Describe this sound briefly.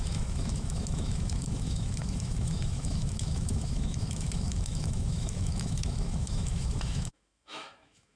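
Log fire burning.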